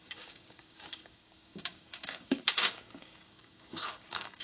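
Small steel screws and washers clinking and rattling as they are picked out and handled by hand, in two short clusters of light clicks: one about two seconds in and one near the end.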